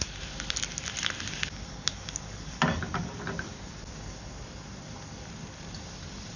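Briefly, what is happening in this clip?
Cumin seeds spluttering and sizzling in hot oil in a small tadka pan, the tempering (tadka) for dal.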